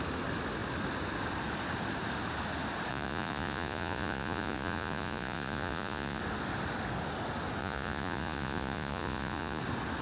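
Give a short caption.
Steady rushing of river water pouring over a weir, an even hiss with no breaks or single splashes standing out.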